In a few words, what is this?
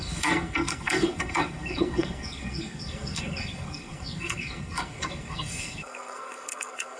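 wrench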